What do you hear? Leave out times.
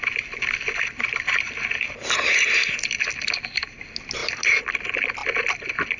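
Close-miked mukbang eating sounds of a whole cooked octopus being chewed: a dense run of wet, sticky mouth clicks and smacks, louder in a few short stretches.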